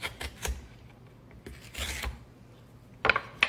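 Metal spoon scraping the stringy flesh and seeds from inside a halved delicata squash: a few short scrapes, then a longer scrape about two seconds in. Near the end come two sharp knocks as the spoon is set down on a wooden cutting board.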